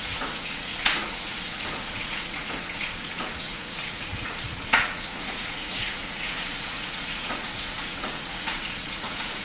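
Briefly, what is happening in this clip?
Onions frying in hot oil in a kadhai: a steady sizzling hiss, the pan still wet with the onions' raw moisture being cooked off. A few sharp clicks of a spatula against the pan.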